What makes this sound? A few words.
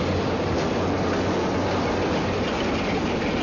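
train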